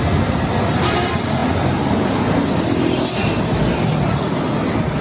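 Steady engine rumble and road noise of a loaded Isuzu car-carrier truck driving past close by in traffic.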